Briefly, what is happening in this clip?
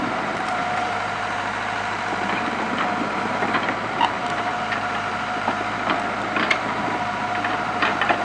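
An old ten-wheel diesel truck runs and moves with its flatbed trailer, with low thumps and several loud knocks and clatter. After a sudden cut, a Kobelco hydraulic excavator's diesel engine runs steadily with a thin steady whine and light clicks.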